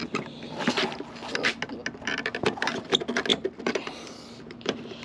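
Rapid, irregular clicks and knocks of a chrome-and-plastic exterior door handle being pushed and worked into its mount on a 2007 Cadillac Escalade door, its plastic tabs not yet seating.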